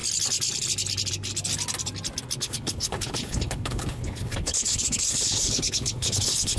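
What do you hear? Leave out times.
European goldfinches singing.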